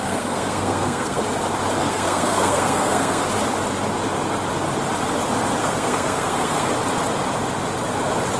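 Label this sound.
waves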